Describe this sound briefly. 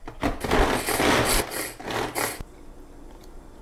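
Small knocks and scrapes of finely chopped green beans and carrots being emptied out of a glass chopper bowl onto a plate.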